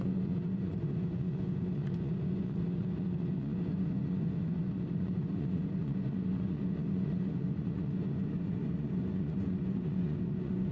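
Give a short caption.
Airbus A350-900 cabin noise heard from a window seat over the wing: the Rolls-Royce Trent XWB engines and the airflow make a steady, even drone with a low hum running through it as the jet climbs above the clouds.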